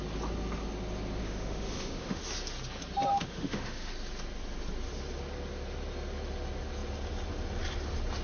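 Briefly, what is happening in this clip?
Peugeot car with a manual gearbox heard from inside the cabin while driving slowly: a steady low engine hum and road rumble.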